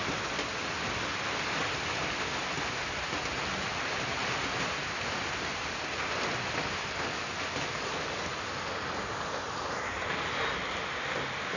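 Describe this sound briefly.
Steady rain falling on a flat concrete rooftop and splashing into the thin layer of standing water on it.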